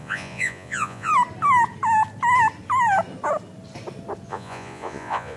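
Very young puppy crying: a quick run of high-pitched whimpering cries, each dropping in pitch, then fainter short squeaks from about three and a half seconds in.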